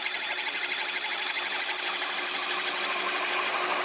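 Large step drill bit cutting through aluminium plate under power: a steady, loud, high-pitched cutting noise with a fast chatter.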